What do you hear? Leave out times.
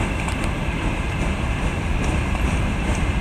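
Railway station platform ambience: a steady low rumble, with a few faint clicks.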